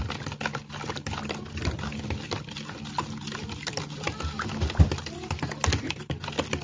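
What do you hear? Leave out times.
A fork beating thin, liquid batter in a plastic bowl: rapid clicking and tapping against the bowl with wet slapping of the liquid.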